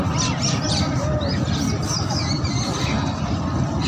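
Open-air ambience: steady low background noise with small birds chirping in short high calls over it.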